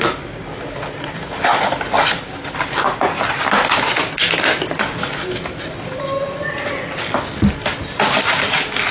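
A cardboard box being opened and its contents handled: irregular rustling and crinkling of a plastic anti-static bag and paper sleeves, with small knocks of cardboard. The handling comes in bursts about one and a half seconds in and again near the end.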